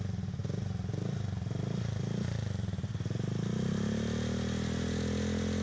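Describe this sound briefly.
Honda Click 125i scooter's single-cylinder engine running through a Yoshimura Tri-Cone exhaust, idling.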